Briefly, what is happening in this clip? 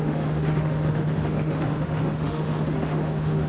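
Speedboat engine running at a steady pitch while under way, with wind buffeting the microphone.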